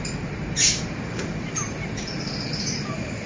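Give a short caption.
Birds chirping faintly over a steady background noise, with a few sharp clicks.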